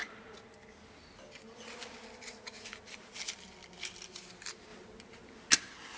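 A match struck once on its box, a short sharp scrape that flares, about five and a half seconds in. Before it, faint small clicks and rustles of the matchbox and tealight being handled.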